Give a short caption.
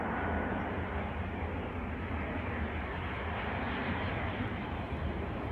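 Jet engines of a landing Boeing 737 airliner running on approach.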